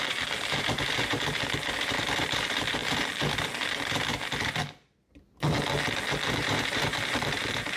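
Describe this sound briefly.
Magic Bullet personal blender running in three long bursts.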